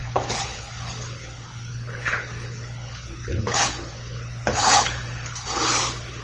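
Chef's knife blade scraping chopped onion across a plastic cutting board and into a plastic bowl, in about five separate short strokes. The longest strokes come about three and a half to five and a half seconds in. A steady low hum runs underneath.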